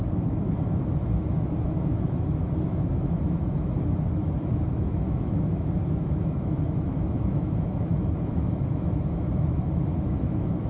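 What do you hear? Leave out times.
Steady cabin noise of a Boeing 777-200 airliner in flight, heard from inside the cabin: a constant deep rush of engine and airflow with no change in pitch or level.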